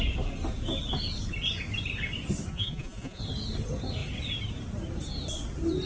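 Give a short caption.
Several small songbirds chirping and calling over one another in a continuous stream of short, quick, down-slurred chirps.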